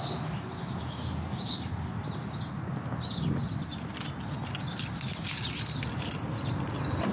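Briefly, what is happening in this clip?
A vehicle's steady low hum with scattered clicks and knocks throughout.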